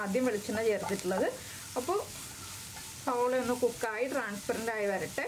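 Onions, green chillies and curry leaves sizzling in oil in a nonstick frying pan, stirred with a wooden spatula in short, quick strokes that scrape the pan. The stirring stops for about a second and a half, one and a half seconds in, leaving only the sizzle, then starts again.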